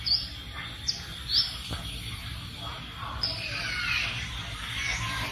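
Birds chirping: one repeats a short, high chirp about every three-quarters of a second, while others twitter more busily in the middle and later part, over a steady low outdoor rumble.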